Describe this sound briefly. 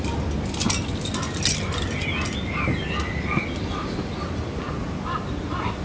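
Metal climbing gear clinks and jingles in a few sharp clicks.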